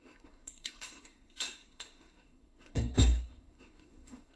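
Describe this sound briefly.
A metal fork clinking and scraping against a bowl, in short ringing clinks, with quiet chewing between.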